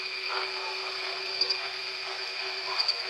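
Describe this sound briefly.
Steady high-pitched night animal calls with scattered fainter calls.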